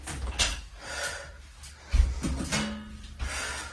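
A person breathing hard through the nose and mouth during a strength-and-balance exercise, in repeated audible breaths, with a dull thump about two seconds in.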